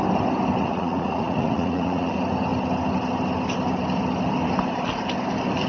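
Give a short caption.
A motor running with a steady low hum, with a few faint ticks.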